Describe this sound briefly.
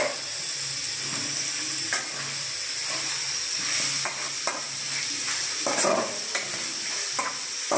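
Mutton pieces in masala sizzling in oil in a metal kadai while a flat metal spatula stirs and scrapes them against the pan.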